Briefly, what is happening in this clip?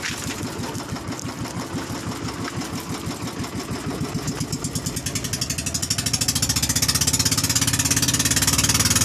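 Small outrigger fishing boat's engine running steadily with a fast, even beat.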